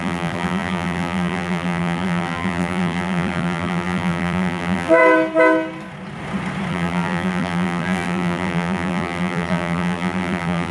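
Train horn giving two short blasts back to back, a chord of several pitches, a little over four and a half seconds in, over a steady low hum.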